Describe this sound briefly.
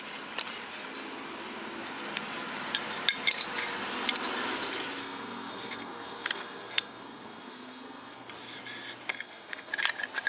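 Clicks, knocks and scraping of a Kadosh K4.1M wireless handheld microphone's plastic body and circuit board being handled on a workbench.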